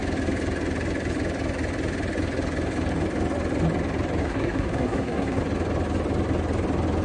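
Tractor engine running steadily under load, driving a wheat thresher through its PTO shaft and V-belt pulleys. The thresher's drum and belts run with it as one continuous machine rumble.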